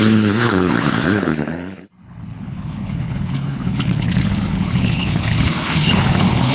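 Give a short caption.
Rally cars' engines revving hard, rising and falling in pitch through gear changes as the cars slide past on a loose, dusty stage, with tyre and gravel noise.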